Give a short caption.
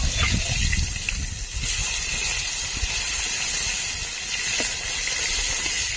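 Strong, gusty wind rumbling on the microphone over a steady sizzling hiss of koi fish frying in oil.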